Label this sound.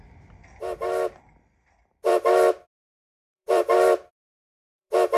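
train whistle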